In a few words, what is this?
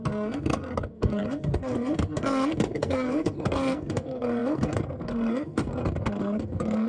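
car exhaust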